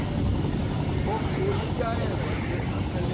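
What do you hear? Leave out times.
Steady low outdoor rumble.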